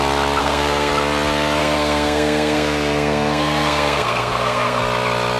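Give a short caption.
A Suzuki DR-Z400SM supermoto's single-cylinder four-stroke engine is held at high revs for a long stationary burnout, its rear tyre spinning and smoking on the asphalt.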